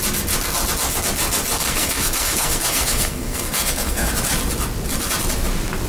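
Small paintbrush scratching over canvas in quick short strokes, several a second.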